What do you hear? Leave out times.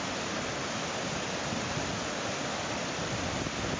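Whitewater rapids of the Yellowstone River rushing over rocks: a loud, steady rush of water.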